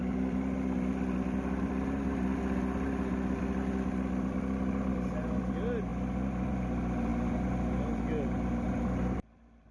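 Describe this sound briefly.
Mercury inline-four two-stroke outboard (850, ADI ignition) running steadily at idle, freshly timed and with its carbs linked and synced, and running well.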